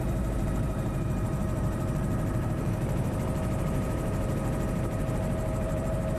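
Bell 206 JetRanger helicopter in flight, heard from inside the cabin: a steady, loud mix of turbine and rotor noise with a steady high tone over a heavy low hum.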